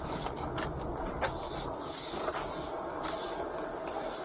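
Steady low rumble and hiss inside a Ford SUV's cabin, with a few light clicks and rustles scattered through.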